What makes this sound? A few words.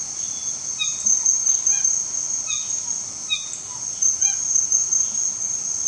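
bird-of-paradise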